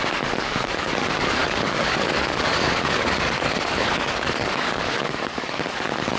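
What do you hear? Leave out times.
Steady rain falling on leafy forest trees and a wet wooden boardwalk: a dense, even patter of countless drops.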